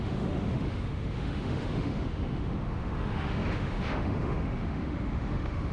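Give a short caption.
Steady rush of airflow on a helmet camera's microphone during flight under an open parachute canopy.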